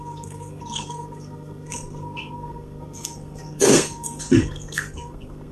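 Close-up eating sounds: soft wet lip smacks and chewing clicks as mouthfuls of rice are eaten, with a louder wet mouth sound a little after three and a half seconds in and another about a second later.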